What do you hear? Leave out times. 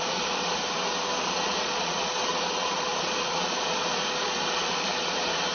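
Hoover Power Max carpet cleaner's suction motor running steadily, with a high steady whine, as its clear hand extraction tool is drawn over a rug pulling out water and dirt.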